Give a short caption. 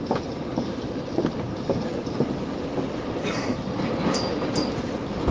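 Commuter train running along the rails, heard from inside the carriage: a steady rumble.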